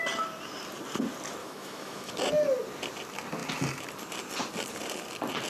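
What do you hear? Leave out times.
Close-up eating sounds: a fried chicken strip being handled, dipped and bitten over a styrofoam takeout container, with a few sharp clicks and some short murmured vocal sounds.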